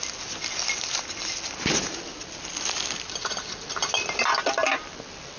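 Glass bottles clinking and knocking together as they are handled and set down, with a dull knock about one and a half seconds in and a quick run of ringing clinks about three and a half seconds in.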